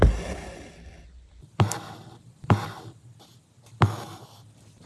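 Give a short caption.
Embroidery needle and stranded cotton thread passing through fabric stretched taut in an embroidery hoop during satin stitch.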